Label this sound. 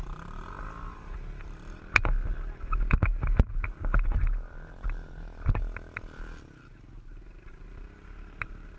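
motorcycle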